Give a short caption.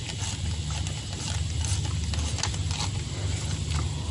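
Hand ratchet clicking and clinking as it tightens the diesel injector clamp bolts: scattered sharp metallic clicks.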